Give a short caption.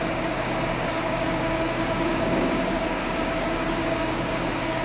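Machinery of a tandem FIRATLINE Compact 5FRC automatic bus wash running: a steady hum with several held tones and a high hiss.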